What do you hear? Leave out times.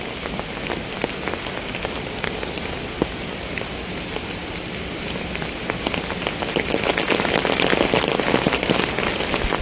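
Steady rain falling, individual drops ticking sharply on a hard surface over an even patter.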